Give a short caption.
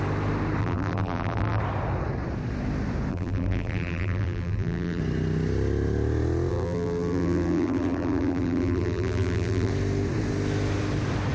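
Aprilia SXV supermoto's V-twin engine, breathing through a full titanium Akrapovic exhaust, revving hard around a racetrack. Its pitch climbs in runs and breaks off as the rider shifts gear, and falls away when he slows for corners, under a steady rush of wind.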